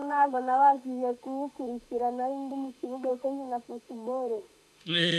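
A high-pitched voice singing a few short phrases of held, wavering notes, over a faint steady hum; it stops about four and a half seconds in.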